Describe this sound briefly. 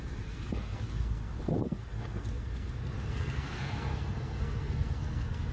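Steady low road and engine rumble heard from inside a moving car's cabin, with a few short thumps.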